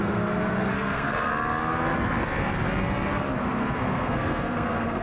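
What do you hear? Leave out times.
Sport motorcycle engine heard from the rider's own seat while riding, its pitch sinking and rising again a few times as the bike slows and picks up speed, over a steady rush of wind.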